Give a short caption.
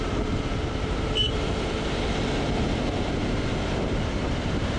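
Motorcycle engine running steadily while riding, its pitch drifting slightly with speed, under heavy wind noise on the camera's microphone.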